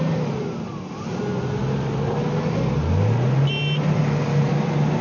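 SUV engine working under load as the Toyota Land Cruiser climbs out of a muddy ditch, easing off and then revving up about three seconds in. A short high-pitched chirp comes just after the rev.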